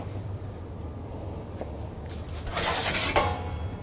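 Metal kitchenware clattering for about a second, two to three seconds in: a metal baking tray being handled and taken from the oven. A short click comes right at the start, and a steady low hum runs underneath.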